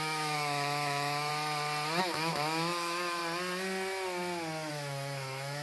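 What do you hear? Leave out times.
Chainsaw with a 36-inch Holzfforma light-cut bar at full throttle, cutting through a large log.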